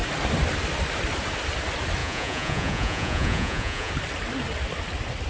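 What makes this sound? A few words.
stream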